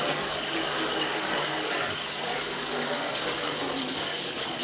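An old Triang model railway locomotive's electric motor running with a steady hum and whirr, very noisy.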